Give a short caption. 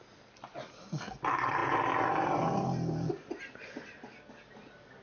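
Rottweiler making low, drawn-out grumbling "talking" sounds while being cuddled and petted.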